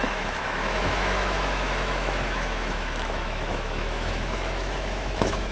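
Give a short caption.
2017 Jeep Compass crawling over a rocky dirt track, its engine running steadily at low speed.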